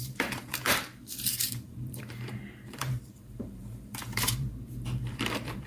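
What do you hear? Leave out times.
Small clear plastic storage pots and plastic zip bags of diamond-painting crystals being handled on a wooden table: scattered clicks and knocks.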